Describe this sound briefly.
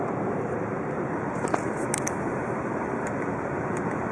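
Steady in-cabin drone of tyre and engine noise from an Audi A4 2.0 TDI Avant, its four-cylinder diesel turning over lightly while cruising at 80 km/h in sixth gear.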